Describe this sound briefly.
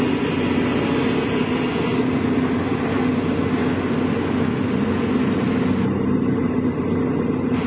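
Volvo EC210B excavator's diesel engine running hard under hydraulic load.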